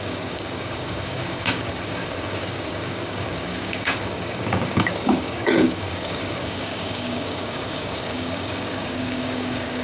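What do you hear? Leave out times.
Bean sprouts and tofu stir-frying in a granite-coated wok: a steady low sizzle with scattered sharp clicks and knocks of a utensil against the pan.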